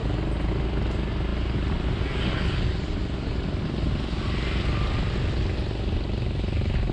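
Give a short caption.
Motorcycle running steadily on the move, with engine and wind noise on the onboard camera's microphone.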